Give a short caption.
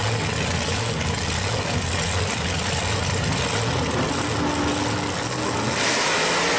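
Two drag racing cars' engines idling with a lumpy, uneven beat at the starting line and blipped a few times.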